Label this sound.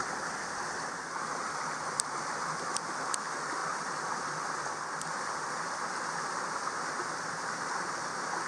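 ambience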